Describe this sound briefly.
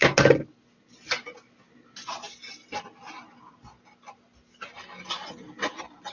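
Black cardstock being handled and shifted on a crafting mat: scattered soft rustles and light taps.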